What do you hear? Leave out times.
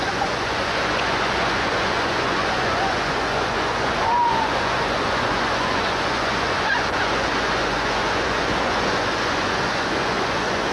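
Steady rushing noise.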